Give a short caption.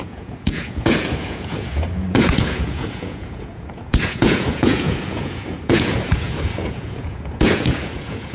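Aerial fireworks shells bursting overhead in rapid succession.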